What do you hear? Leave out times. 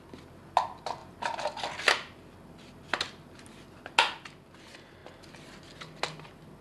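Hard plastic airsoft M4 magazine parts being handled and knocked together on a table: irregular clicks, knocks and scrapes.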